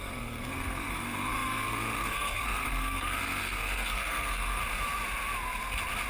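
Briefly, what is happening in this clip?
Motorcycle pulling away and accelerating.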